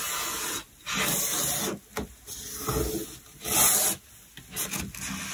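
Cloth rubbed in strokes over an oiled wooden cutting board, wiping off excess mineral oil: a series of faint swishes, each up to about a second long, with short pauses between.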